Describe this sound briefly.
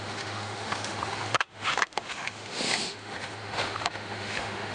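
Rustling, crackling and rubbing of hands working a dried-and-fresh herb mix into a rib roast, over a steady low hum.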